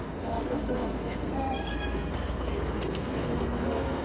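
Busy city street ambience: a steady low rumble of traffic with scattered distant voices.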